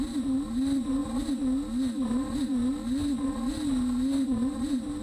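Beaver HDZero CNC router milling 1/2-inch aluminum tool plate: a loud machine whine that swings up and down in pitch about three times a second, over a steady high-pitched whine and a hiss of cutting.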